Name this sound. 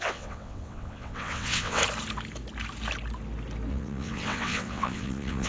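water splashing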